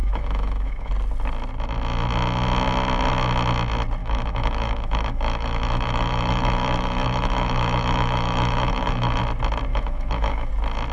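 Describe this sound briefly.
Quad bike engine running under load on a dirt track, heard from the bike itself. The engine note rises and falls several times as the throttle changes.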